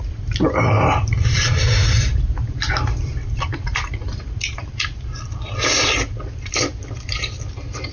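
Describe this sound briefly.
Close-up eating sounds: a man chewing jjajangmyeon noodles, with many scattered small clicks of utensils and a few short louder bursts.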